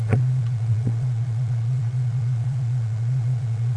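Steady low hum, with a few short clicks in the first second.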